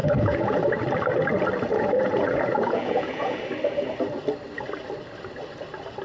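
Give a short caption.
Scuba diver breathing through a regulator underwater.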